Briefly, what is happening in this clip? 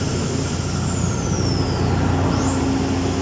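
Steady running machinery noise with a low hum.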